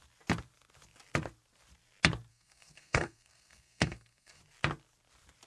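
Footsteps on a metal surface at a steady walking pace, a little over one step a second. Each step is a hard metallic impact with a brief ring.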